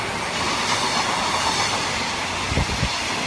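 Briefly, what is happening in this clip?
EF66 electric locomotive running through the station at speed with a container freight train.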